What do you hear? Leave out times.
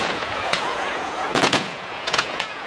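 Fireworks display.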